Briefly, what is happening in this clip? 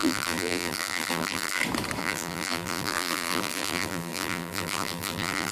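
Foil wrapper of a Pokémon Plasma Blast booster pack being torn open and crinkled by hand.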